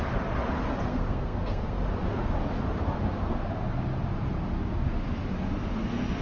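Street traffic: cars driving past with a steady rumble of engines and tyres.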